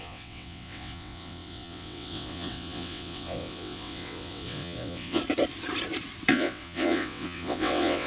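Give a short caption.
A long metal spatula stirring and scraping chicken pieces and onions frying in an aluminium pot, over a steady low sizzle.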